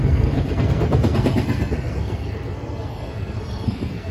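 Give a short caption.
CSX double-stack intermodal freight train passing close by.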